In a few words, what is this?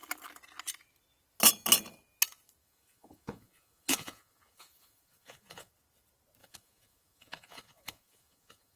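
ice cubes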